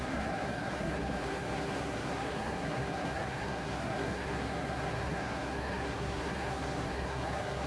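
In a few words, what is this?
fire truck engine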